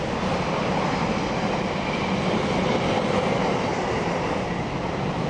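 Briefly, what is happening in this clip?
Locomotive-hauled container freight train passing through a station, a loud steady rumble with wheels clattering over the rail joints.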